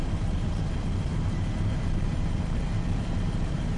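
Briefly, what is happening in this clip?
Helicopter in flight heard from inside the cabin: a loud, steady drone of rotor and engine with a faint high whine over it.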